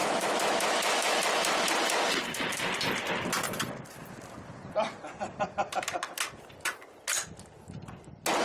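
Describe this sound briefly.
AR-15 with a 10.5-inch Faxon pencil barrel in 5.56 firing a magazine dump.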